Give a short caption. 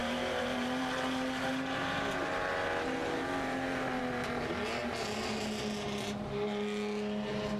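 Saloon race car's engine heard from inside the cabin, held at fairly steady revs with a slight waver.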